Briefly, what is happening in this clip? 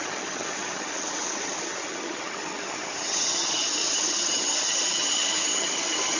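Long Island Rail Road M-9 electric train pulling out of a station.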